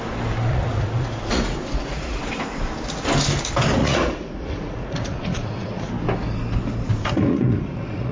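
Handling noises and clicks as a key card is put to a hotel room door lock, with a loud rustling cluster a few seconds in and a sharp knock near the end, over a steady low hum.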